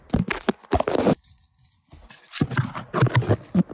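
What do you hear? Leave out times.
Clear plastic photocard sleeves and paper being handled, rustling and crinkling.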